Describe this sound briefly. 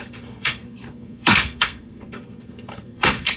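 Scattered clicks and knocks of hands working on a rack server's chassis and parts.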